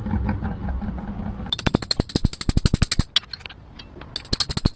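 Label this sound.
hammer and chisel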